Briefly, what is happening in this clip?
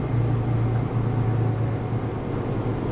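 Interior running sound of a Mitsubishi KK-MK23HJ medium-size city bus.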